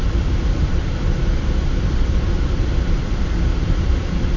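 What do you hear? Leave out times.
Steady low rumble on the flight deck of a Boeing 787 taxiing, from the engines at taxi power and the aircraft rolling along the taxiway.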